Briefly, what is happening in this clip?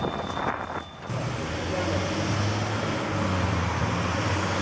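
Bombardier CR4000 electric tram running along street track, a steady low hum with a few held tones over the street's background noise.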